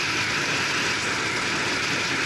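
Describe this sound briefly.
Go-kart engine running on track at speed, heard from the kart's onboard camera, mixed with a steady rush of wind noise.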